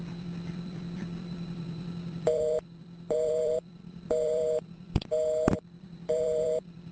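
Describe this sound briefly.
Telephone line after dialing.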